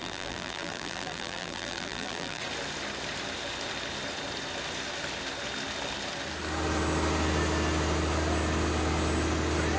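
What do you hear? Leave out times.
Lobster boat's engine running with water churning along the hull.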